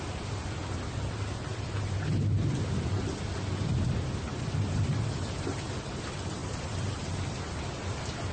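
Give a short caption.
Steady rain falling on leaves.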